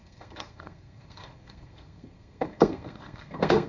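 Sticky tape pulled off its roll and torn in a few short rips, the loudest two pairs coming in the second half.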